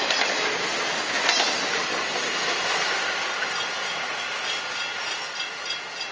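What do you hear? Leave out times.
Freight train's double-stack intermodal well cars rolling past, steel wheels clicking over rail joints.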